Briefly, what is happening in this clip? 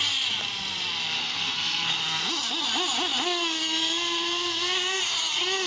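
Losi 8ight-T 3.0 nitro RC truggy's engine revving in repeated throttle blips.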